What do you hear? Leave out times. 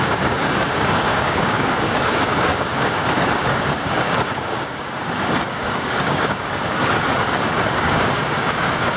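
Heavy hail pelting down in a hailstorm.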